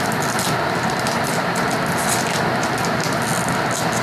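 Pokémon trading cards and their foil booster-pack wrapper being handled: a scatter of short crinkles and clicks over a steady background hiss.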